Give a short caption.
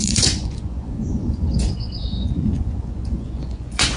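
Sparse snaps and rustles of hands-on camp work around a wood fire.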